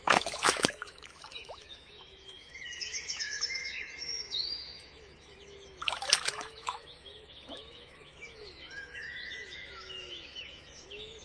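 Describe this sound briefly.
Songbirds singing, many short overlapping calls and phrases.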